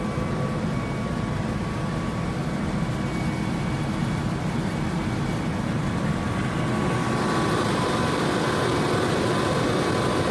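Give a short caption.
John Deere 9970 cotton picker running while harvesting: a steady machine drone from the engine and picking units, with a thin steady whine on top.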